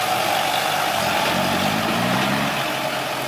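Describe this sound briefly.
Kubota M9540 tractor's four-cylinder diesel engine running while it works soil with its front blade. Its pitch rises and falls several times as it takes load, with a steady higher drone over it.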